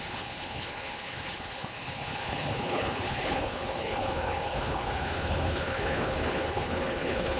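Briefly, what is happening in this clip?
Compact electric pressure washer running, a steady motor whine over the hiss of its wide fan spray hitting a car tyre.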